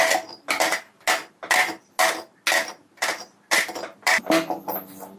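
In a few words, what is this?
metal parts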